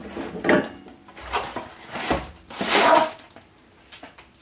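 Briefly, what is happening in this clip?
Cardboard box and wood-turning tools handled on a workbench while unpacking: scattered rustles and scrapes, a short quiet pause.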